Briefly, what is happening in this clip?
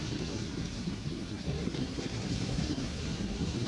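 Wind buffeting the microphone over the steady hiss of small sea waves washing onto a rocky shore.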